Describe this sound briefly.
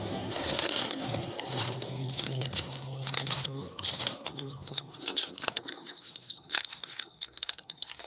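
Small metal clicks and scrapes as an Allen key works the hex bolts on the coupling of a submersible petrol-pump motor, with plastic wrapping crinkling under the handling.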